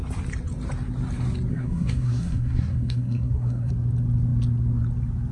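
A steady low hum with scattered faint clicks and rustles.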